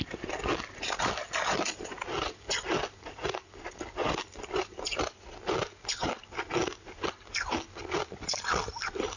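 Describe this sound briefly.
Close-up biting and chewing of soft, powdery frozen shaved ice.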